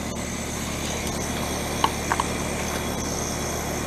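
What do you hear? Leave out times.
Steady hum and whir of a running heat pump outdoor unit.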